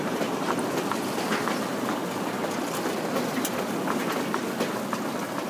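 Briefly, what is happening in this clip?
Empty steel-mesh sugar cane bins of a 2 ft gauge cane train rolling past, a steady rolling noise from the wheels on the rails with scattered clicks and clanks from the wagons.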